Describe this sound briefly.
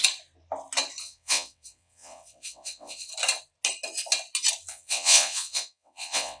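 Steel spoon scraping and clinking against a stainless steel mesh strainer and the steel pot beneath it, pressing boiled brahmi leaves to squeeze out their liquid.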